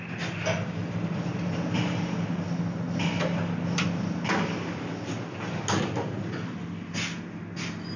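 Steady low hum inside a Hyundai traction elevator car, with a series of sharp clicks and knocks as the floor buttons on the car's operating panel are pressed, the loudest about four and a half seconds in.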